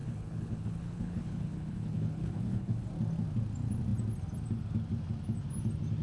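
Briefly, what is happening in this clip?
Motorcycle and car traffic, engines running close by as a bicycle moves among them, a steady low sound throughout.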